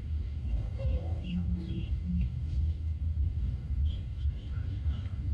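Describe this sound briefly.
Outdoor ambience of small birds chirping.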